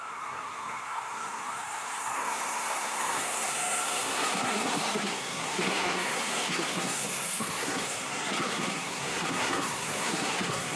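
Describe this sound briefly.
Container freight train passing close by at speed: a steady rumble with the wagons' wheels clattering rhythmically over the rail joints.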